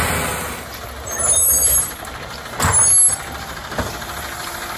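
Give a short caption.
Autocar ACX Labrie Automizer side-loading garbage truck's engine running as the truck drives up and stops, with air-brake hiss and several sharp knocks.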